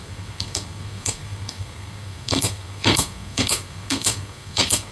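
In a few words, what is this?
pin pricking paper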